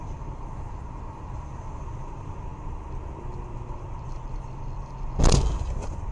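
Steady road and engine rumble inside a moving car, picked up by a dashcam, with a faint steady whine. A single sharp, loud thump about five and a half seconds in.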